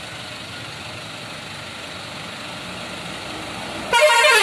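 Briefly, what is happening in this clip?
Traffic hum of idling vehicles.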